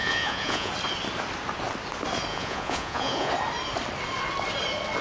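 Footsteps walking over dry fallen leaves, with scattered light knocks. Faint, short high chirps from birds come through several times.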